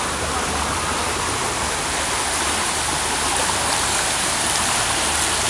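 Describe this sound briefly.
Stream water rushing steadily, an even, unbroken wash of noise.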